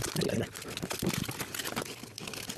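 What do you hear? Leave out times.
Cardboard pieces and blue painter's tape being handled, stacked and pressed down onto a tiled floor: an irregular run of short crinkles, clicks and rustles.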